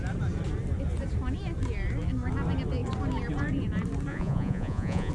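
Wind buffeting the microphone with a steady low rumble, over background chatter of players and sharp pops of pickleball paddles striking the ball.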